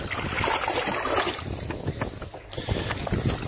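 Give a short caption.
Wind rushing over the microphone and small waves lapping against a fishing boat, an uneven noise with a few faint knocks.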